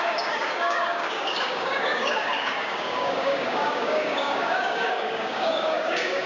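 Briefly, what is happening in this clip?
Basketball game sound in a large gym: indistinct crowd and bench voices echoing, with a basketball bouncing on the hardwood floor and scattered short knocks and squeaks from play.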